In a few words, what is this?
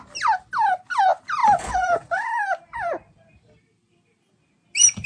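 puppy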